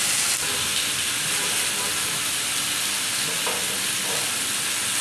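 Marinated T-bone steak sizzling steadily as it sears in a hot ridged grill pan, cooking in the olive oil of its marinade with no oil added.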